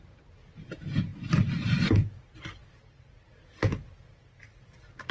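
A plastic container being handled: a rubbing, sliding sound about one and a half seconds in that ends in a knock, then a single sharp knock a little after three and a half seconds in and a couple of faint clicks near the end.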